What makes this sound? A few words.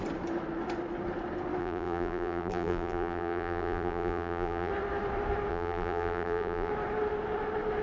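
e-bike motor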